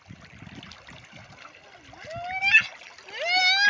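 River water splashing around bathers, then a child's high-pitched squeals rising in pitch in the last second and a half.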